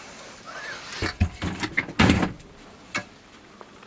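Ladder to a motorhome's overcab bed being handled and hooked into place, giving several knocks and clatters, the loudest about two seconds in.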